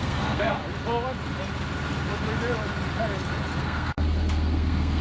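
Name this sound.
vehicle engine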